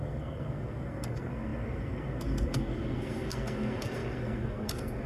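Laptop keyboard keys pressed one at a time: slow, irregular clicks as a short name is typed in.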